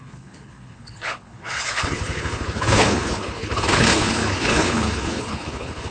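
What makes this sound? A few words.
scooter engine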